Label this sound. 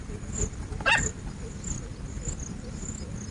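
francolin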